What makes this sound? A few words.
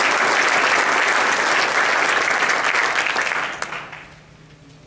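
applause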